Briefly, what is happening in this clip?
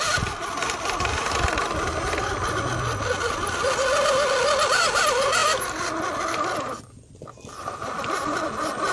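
Radio-controlled rock crawler's brushless electric motor and geared drivetrain whining as the truck crawls over rock.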